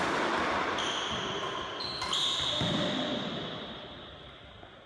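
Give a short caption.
Badminton rally.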